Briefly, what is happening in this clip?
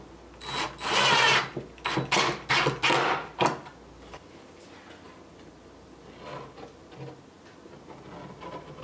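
DeWalt cordless drill drilling into a rough-sawn wood brace board in bursts.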